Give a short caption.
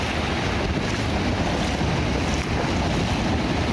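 Ocean surf breaking and washing up the beach: a steady, loud rush of water, with wind buffeting the microphone.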